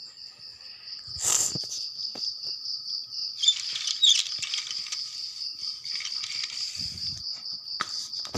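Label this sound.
cricket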